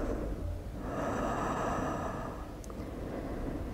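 A woman's slow, faint breathing during a held yoga stretch: two long breaths, the second starting about a second in and lasting longer.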